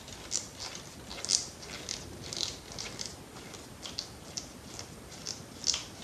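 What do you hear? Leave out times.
Hand hex driver turning a long screw into a plastic RC buggy transmission case.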